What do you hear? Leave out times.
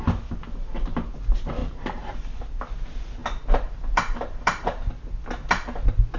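Plastic clicks, knocks and clunks as an infant car seat is handled and pushed onto a pushchair frame's mounts.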